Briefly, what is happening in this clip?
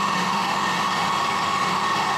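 Electric heat gun running steadily, its fan blowing hot air to dry fresh paint, with a steady motor hum under the rush of air.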